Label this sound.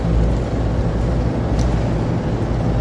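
background hum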